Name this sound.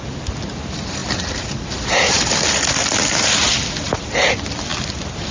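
breath huffs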